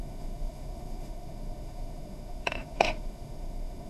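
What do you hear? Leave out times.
Steady low hum and hiss of a small room.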